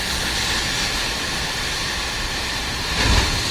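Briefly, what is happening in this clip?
Ocean surf breaking and churning against rocks, swelling and easing.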